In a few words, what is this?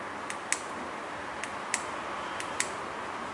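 remote control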